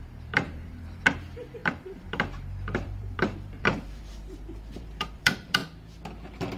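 About a dozen sharp knocks at an uneven pace, roughly one every half second, from food being worked by hand on a table, over a steady low hum.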